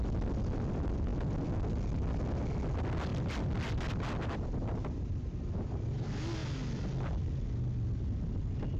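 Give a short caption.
Loud wind buffeting the microphone on a moving motorcycle, over the running engines of the motorcycles riding in the parade.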